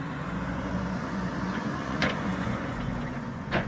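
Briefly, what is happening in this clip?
JCB backhoe loader's diesel engine running as the machine works.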